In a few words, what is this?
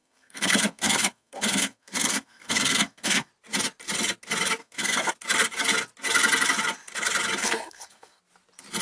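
file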